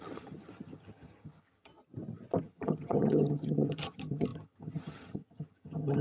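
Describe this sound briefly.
Irregular knocks, scrapes and rustles of fishing gear being handled in a wooden boat as a hook is baited.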